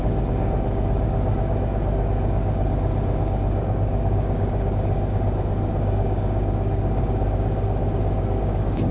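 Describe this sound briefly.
Vehicle engine running steadily.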